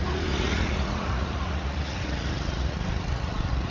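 Busy street traffic: a motor scooter passing close, over a steady rumble of traffic and faint background voices.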